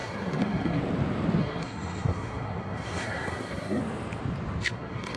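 Wind buffeting the microphone over a steady low rumble of traffic, with one sharp click about four and a half seconds in.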